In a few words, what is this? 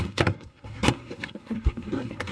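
cardboard box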